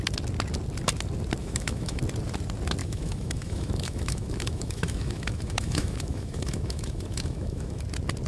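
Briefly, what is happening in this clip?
Wood fire crackling in a fireplace: irregular sharp pops and snaps, a few of them louder, over a steady low rumble.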